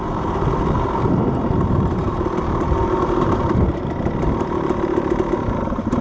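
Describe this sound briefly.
Kawasaki KDX220 two-stroke single-cylinder dirt bike engine running under way, its pitch rising and falling with the throttle.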